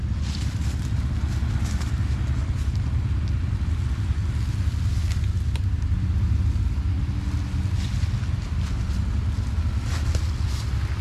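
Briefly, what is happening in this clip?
Off-road vehicle engine running steadily with a low rumble, with scattered knocks and clatter.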